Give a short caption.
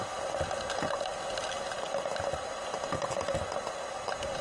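Hurricane-force wind and rain heard from inside a vehicle: rain and spray pelting the windshield and body in a dense rattle over a steady hum.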